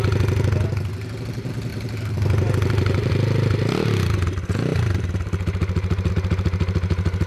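A Honda Trail 70 mini bike with a Pitster Pro 140cc single-cylinder four-stroke engine running. Its revs drop about half a second in and pick up again, there are two quick throttle blips around the middle, and then it settles into a steady fast idle.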